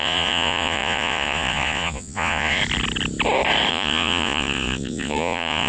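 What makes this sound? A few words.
kingfisher chicks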